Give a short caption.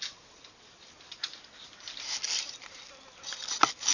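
A cleaver scraping scales off a fish on a wooden chopping board, in short rasping strokes.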